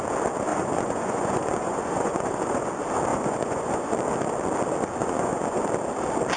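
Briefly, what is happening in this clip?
Steady rushing of wind and propeller noise picked up by the onboard camera of an FPV Raptor RC plane in flight.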